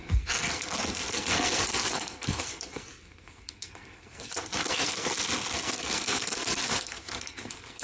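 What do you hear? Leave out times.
Clear plastic sleeve on a rolled diamond-painting canvas crinkling as it is handled and pulled off. A few short knocks come first.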